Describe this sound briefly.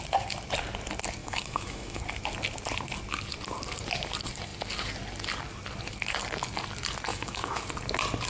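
A dog chewing and nibbling a soft homemade ube roll treat held out in a gloved hand: quiet, irregular clicks of chewing.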